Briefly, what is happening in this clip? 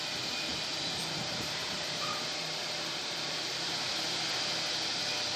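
Ten-spindle CNC mortising machine cutting mortises into clamped wooden parts: a loud, steady rush of router spindles in wood.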